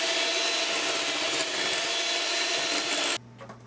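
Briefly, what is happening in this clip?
Electric hand mixer switched on, spinning up quickly to a steady whine as its beaters run through cake batter.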